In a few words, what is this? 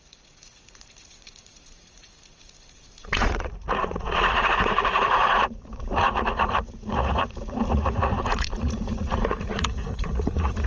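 speargun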